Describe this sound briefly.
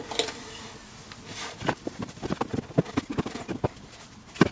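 Heavy twin-core battery cable being fed by hand down through a hole in a caravan floor: irregular knocks, taps and rubbing as the cable and hands bump against the floor and battery box.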